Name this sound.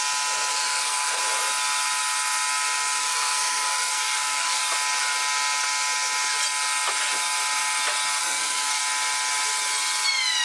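sander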